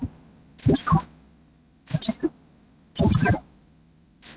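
Computer mouse being clicked: a quick pair of sharp clicks about once a second, five times.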